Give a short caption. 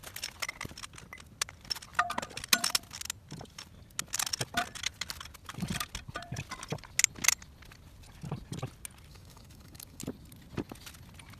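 Irregular metallic clinks and clicks of steel lug nuts and a socket wrench on the wheel studs of a bus's rear dual wheel, as the nuts are threaded on and snugged down.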